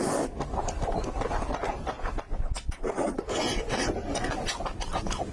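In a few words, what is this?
noodle slurping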